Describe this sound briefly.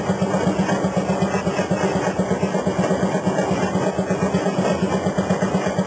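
Fairmont M-19 railroad motorcar's single-cylinder two-stroke 5 hp engine running steadily as the car rolls along the track, a fast, even putt-putt of firing strokes.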